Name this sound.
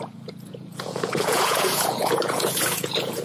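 water splashing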